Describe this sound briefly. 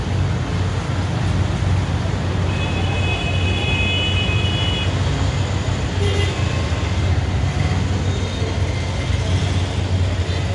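Road traffic noise with a steady low rumble of passing motorbikes, auto-rickshaws and cars.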